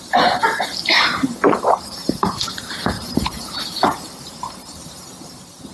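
A person coughing and clearing their throat in a run of short bursts, which stop about three and a half seconds in.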